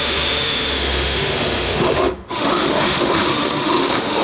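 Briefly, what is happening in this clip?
A few light clicks of small tools being handled.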